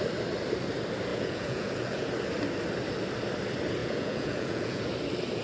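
Steady rush of creek water pouring over a small waterfall into a pool.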